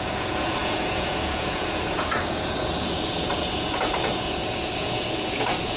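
Steady outdoor background hiss and hum, with a few short, sharp clicks: one about two seconds in, a quick cluster around four seconds, and one near the end.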